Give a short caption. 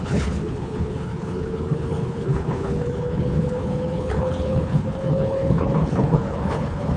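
Kawasaki-Nippon Sharyo C751B metro train heard from inside the carriage as it accelerates away from the station. Its traction motors whine in several tones that climb slowly in pitch over a steady rumble of wheels on rails.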